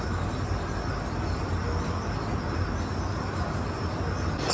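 Steady background noise with a low hum, broken near the end by one brief, sharp, high-pitched sound.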